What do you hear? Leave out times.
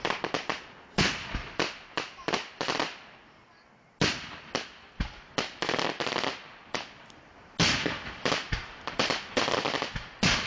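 Fireworks display.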